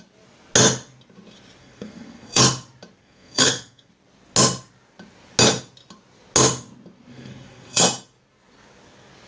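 Hammer blows on a steel drift rod driving a bearing out of a Bajaj CT 100 aluminium crankcase half: eight sharp metallic strikes, roughly one a second.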